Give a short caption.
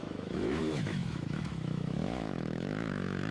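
Enduro dirt bike engines revving hard and dropping back as riders struggle up steep, loose climbs, changing abruptly from clip to clip.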